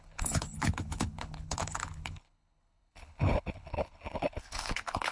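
Car tyre rolling over plastic sunglasses: a rapid run of cracks and snaps for about two seconds as the frames break. After a brief silence, a shorter cluster of crunching pops as the tyre rolls onto mesh squeeze balls near the end.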